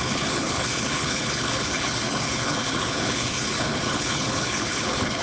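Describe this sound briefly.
Oxy-acetylene brazing torch flame hissing steadily on copper refrigerant pipe.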